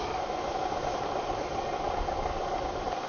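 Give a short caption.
An engine running steadily at an even pitch.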